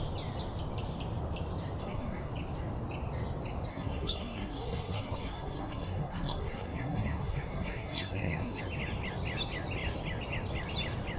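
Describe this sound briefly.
A dense chorus of birds chirping.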